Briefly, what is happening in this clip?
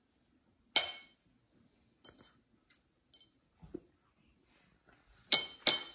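An eating utensil clinking against a dish.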